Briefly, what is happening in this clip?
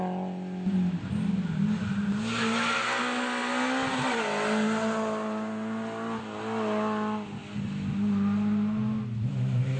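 Rally cars (Renault Clios and a Citroën Saxo) taking a tight bend one after another, engines revving hard, the pitch climbing and dropping repeatedly with lifts and gear changes.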